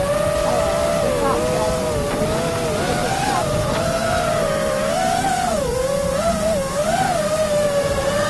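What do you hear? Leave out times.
FPV quadcopter's electric motors and propellers whining, the pitch wavering up and down as the throttle changes while it comes in to land.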